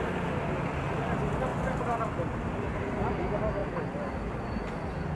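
Busy street ambience: steady traffic noise from passing cars and motorbikes, with indistinct chatter of people nearby.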